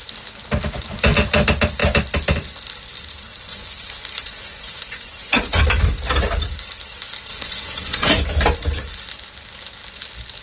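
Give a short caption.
Flour-dusted fish fillets frying in hot fat in a pan, with a steady high sizzle.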